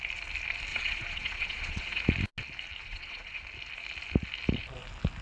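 Chapli kebab patties of minced lamb sizzling in shallow oil in a frying pan, a steady frying hiss with scattered pops and crackles. The sound cuts out for an instant partway through.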